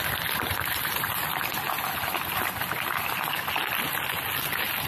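Pepperoni slices sizzling in olive oil in a frying pan, with a steady hiss and many irregular small crackles and pops.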